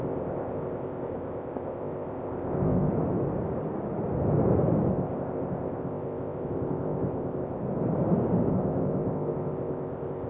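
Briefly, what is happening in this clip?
Deep rumble of the Cumbre Vieja volcano erupting.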